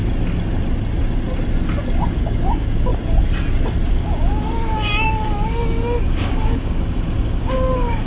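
Steady low rumble of wind and vehicle noise, with a high, wavering pitched call over it: short calls in the first half and one held for about two seconds past the middle.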